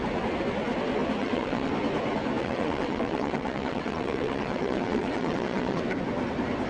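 Ride-on miniature railway train running along its track, heard from on board: a loud, steady rumble of wheels on the rails.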